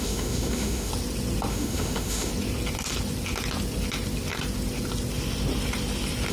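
Cat eating dry kibble from a plastic bowl: faint, crisp crunches as it chews. They come irregularly and bunch together about halfway through.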